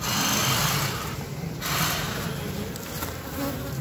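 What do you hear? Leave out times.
Honey bees buzzing around an open hive as a steady low hum.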